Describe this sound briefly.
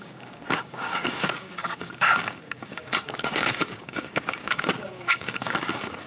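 Handling noise from a handheld video camera being carried and turned: irregular rustling, crackling and clicking on the microphone, over a faint steady high tone.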